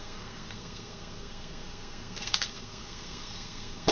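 Scissors snipping through a parrotlet's wing flight feathers: a quick cluster of a few crisp snips about two and a half seconds in, over a steady low room hum.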